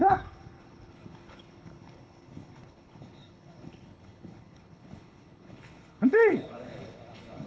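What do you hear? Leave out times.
Shouted drill commands.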